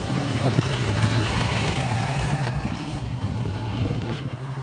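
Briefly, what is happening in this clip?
Road noise inside a moving car: a steady low engine drone under tyre and road hiss.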